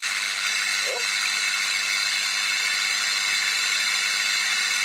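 The speaker of a 1977 Philips Philetta TX711 portable black-and-white TV suddenly bursts into loud, steady static hiss with a low hum under it. This is its sound stage coming to life as the mains voltage is raised on the variac.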